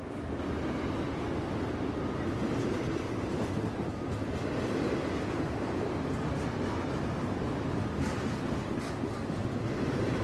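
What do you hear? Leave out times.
Union Pacific double-stack intermodal freight train's cars rolling past, a steady noise of steel wheels running on the rails.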